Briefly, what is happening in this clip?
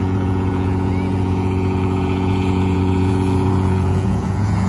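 Diesel pickup trucks at a drag strip start line, a Duramax against a third-gen Cummins: engines running in a loud, steady drone that holds one pitch.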